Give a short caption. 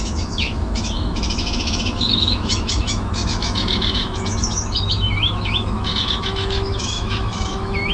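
Wild birds chirping and calling throughout, in many short notes, quick runs of notes and fast falling whistles, over a steady low rumble.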